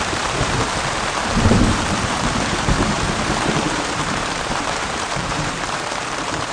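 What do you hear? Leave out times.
Thunderstorm: thunder rumbling in loud swells.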